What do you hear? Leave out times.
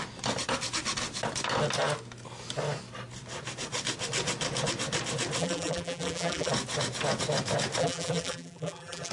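A bare hacksaw blade, worked by hand, sawing and scraping at the plastic inside a hedge trimmer's handle housing, cutting away plastic that has fused where the plug prong sits. Short, rapid back-and-forth strokes come in several spells with brief pauses.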